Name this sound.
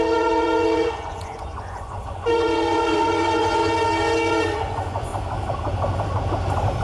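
freight train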